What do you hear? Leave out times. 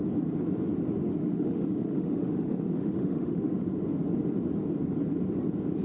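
Steady cabin noise of a Boeing 737-800 climbing out after takeoff: its CFM56-7B turbofan engines and the rush of air over the fuselage, heard from inside the passenger cabin as a low, even roar.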